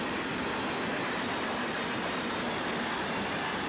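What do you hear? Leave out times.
Freight train cars rolling past steadily and loudly, with the continuous rumble and clatter of steel wheels on rail.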